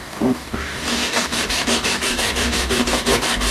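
Track rubber, an abrasive cleaning block, rubbed back and forth along model railway rails in quick even strokes, about five a second, starting a little over half a second in. It is cleaning dried residue off the rail tops after the ballast has been glued and wetted.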